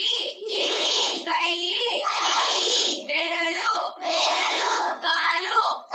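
Call-and-response chanting: one girl calls out Kannada words for body parts, and a roomful of children chant each word back in unison, about one exchange every second and a half.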